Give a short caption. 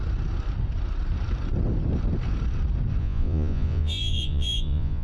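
Motorcycle engine running at low road speed under heavy wind buffeting on the microphone.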